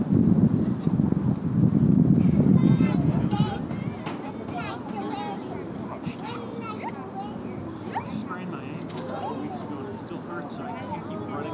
Griffith Park, Dublin, Co. Dublin, Ireland - Playground beside Tolka River
Bealtaine workshops with older people exploring the soundscape and landscape of the River Tolka as it flows through Griffith Park in Drumcondra, Dublin. Recordings were made through a series of walks along the river. The group reflected on these sounds through drawing and painting workshops in Drumcondra library beside the park
13 May 2015, ~11:00